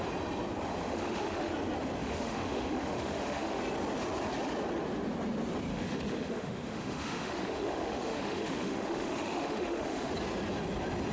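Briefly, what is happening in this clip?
Mixed freight cars of a Union Pacific train (flatcar, covered hoppers, refrigerator car, gondolas) rolling past close by: a steady loud rumble and clickety-clack of steel wheels over the rail joints, with faint wheel squeal at times.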